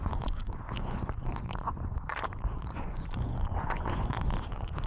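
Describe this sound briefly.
Ear-cleaning ASMR on a binaural microphone: close-up, continuous crackling, scratching and rubbing in the microphone's ear, working deeper into the ear canal.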